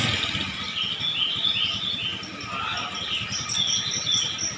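Outdoor ambience: an insect chirping in an even, rapid pulse, about four chirps a second, with birds twittering over a low background rumble. A brief bump comes right at the start.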